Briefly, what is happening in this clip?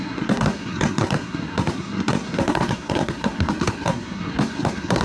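Fireworks display in a dense barrage: many shells bursting in rapid succession, a near-continuous stream of cracks and bangs.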